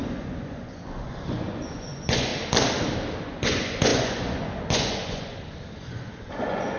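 Steel pull-up rig knocking and clanking during toes-to-bar reps, as the bar takes the swinging athlete and his feet. Sharp knocks with a short metallic ring, mostly in pairs, come about every second and a half from about one and a half seconds in.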